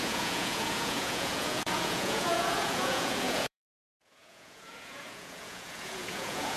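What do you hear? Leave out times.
Steady rushing background ambience of a busy indoor conservatory, with faint, indistinct voices.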